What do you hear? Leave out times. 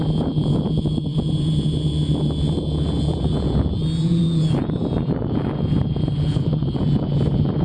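3DR-B quadcopter's electric motors and propellers whirring steadily in flight, heard from the GoPro on board.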